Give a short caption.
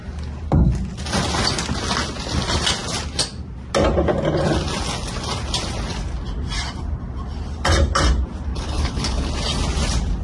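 Handling noise: rustling with several sharp knocks and clicks, like parts and packaging being moved around while a machine is unpacked and put together.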